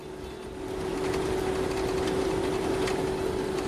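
Engine and road noise of a military convoy vehicle heard from on board, with a steady whine over a rough rumble, getting louder about a second in.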